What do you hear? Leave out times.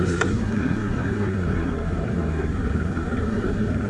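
Sailboat's inboard engine running steadily at low revs while manoeuvring, with a few faint knocks.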